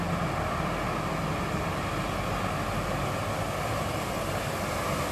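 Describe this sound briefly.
Steady low mechanical drone in the background, even in level throughout, with no clicks or breaks.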